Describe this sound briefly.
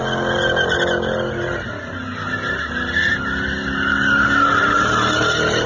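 Ford Crown Victoria's V8 held at high revs while the rear tyres spin and screech in a burnout, the squeal wavering in pitch.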